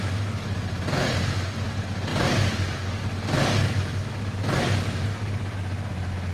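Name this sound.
motorcycle engine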